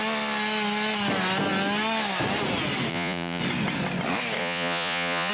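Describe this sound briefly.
Husqvarna 550 XP Mark II chainsaw, a 50 cc two-stroke, cutting sawmill slabs into firewood lengths. Its engine pitch rises and falls over and over as the chain goes into and comes out of each cut.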